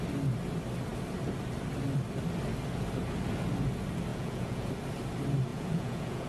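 Storm wind buffeting the microphone as a steady low rumble, with rain in the background.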